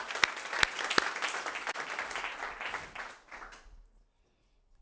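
Audience applauding, with a few sharp, loud claps standing out near the start. The applause dies away about four seconds in.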